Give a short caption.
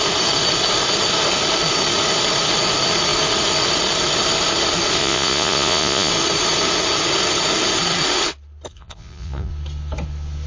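SIEG X3 CNC milling machine facing an aluminium block with an end mill.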